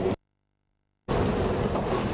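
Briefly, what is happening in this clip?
Original County Donegal Railways diesel railcar running steadily along narrow-gauge track, heard from inside the car: a steady engine drone over the rumble of the wheels on the rails.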